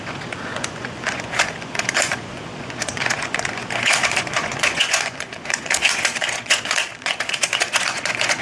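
3x3 Rubik's cube being turned by hand through a last-layer algorithm, its plastic layers clicking and clacking with each turn. The clicks are scattered at first, then come in a fast dense run from about three and a half seconds in until near the end.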